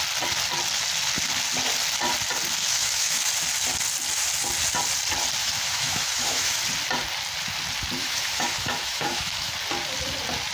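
Chopped onions sizzling in hot oil in a nonstick pan, stirred with a wooden spatula that scrapes and taps against the pan many times. The sizzle eases a little about halfway through.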